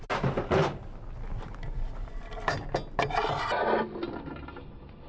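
A chef's knife scraping chopped shallot and garlic across a wooden cutting board and into a steel sauté pan: rasping scrapes, with a few sharp knocks and clicks of the blade against the board about halfway through.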